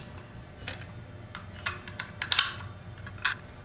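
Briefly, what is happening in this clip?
Irregular small clicks and taps of #8 bolts, nuts and washers being handled and fitted to bolt a fishfinder base onto a RAM mount.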